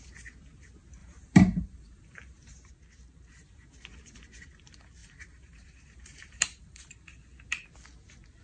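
Gloved hands handling a plastic-bodied Slice folding utility knife while opening it out, with faint rustling and small clicks. A single dull thump comes about one and a half seconds in, and sharp clicks of the handle come about six and a half and seven and a half seconds in.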